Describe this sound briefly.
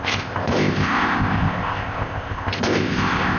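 Fireworks display: aerial shells bursting.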